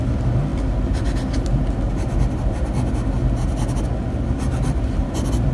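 Wood-cased graphite pencil scratching on sketchbook paper in a run of short, faint strokes.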